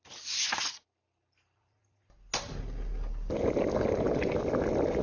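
A short whoosh, then after a pause a sharp knock and a covered pot over a fire coming to the boil: steady bubbling with many small pops.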